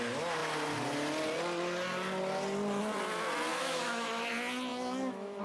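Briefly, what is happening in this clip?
Rally-prepared Ford Escort Mk2 on a special stage, its engine revving high and falling away again and again as the driver shifts gears and lifts.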